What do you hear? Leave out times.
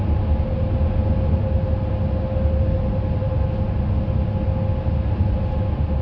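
Cabin noise inside a Hyundai Universe express coach cruising through a long road tunnel: a steady low rumble of engine and tyres, with a faint steady whine over it.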